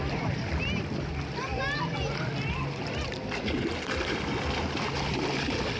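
Shallow sea water sloshing and splashing close to the microphone, with irregular splashes of swimmers in the second half. Distant voices, children's among them, carry over the water.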